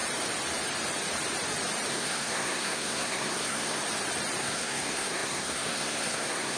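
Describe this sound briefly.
Heavy rain and a nearby waterfall make a steady, even rush of water noise.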